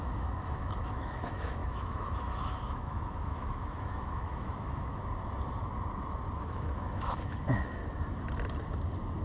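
Spinning fishing reel being cranked to retrieve line, a steady mechanical whirr over a low background rumble, with a few short clicks in the second half.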